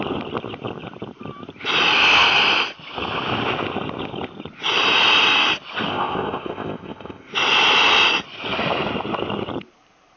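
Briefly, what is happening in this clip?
A surface-supplied diver breathing on his demand regulator over the dive radio.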